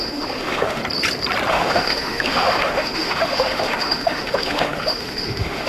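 Shallow river water swishing and lapping around a wading angler's legs in soft, irregular surges, with a steady high-pitched buzz behind it.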